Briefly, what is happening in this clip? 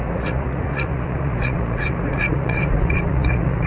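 Bolo knife blade shaving a stick down into a barbecue skewer.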